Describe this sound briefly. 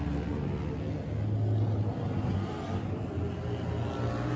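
Dirt bike engines racing around a dirt oval, revving up and down.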